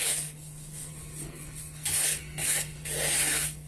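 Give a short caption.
Hands rubbing oiled semolina between the palms in a wooden bowl.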